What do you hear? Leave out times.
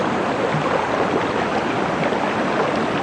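Shallow rocky stream flowing steadily over stones: an even rush of water made up of many small splashes.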